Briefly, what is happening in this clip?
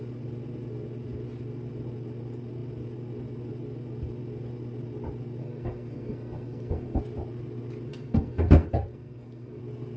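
A steady low hum.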